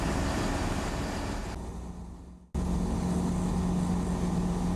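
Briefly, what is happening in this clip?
Great Western Railway Class 166 Turbo diesel multiple unit's underfloor diesel engines running steadily at the platform.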